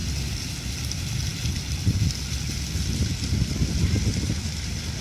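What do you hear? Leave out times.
Water from a fountain's rows of thin jets falling and splashing steadily into its pool, with a low rumble underneath.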